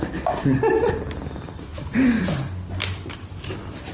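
Handling noise: scattered light clicks and rustles as a leather belt with a metal buckle and its paper packaging are handled, with a sharper click about three seconds in. A couple of short murmured voice sounds come in the first half.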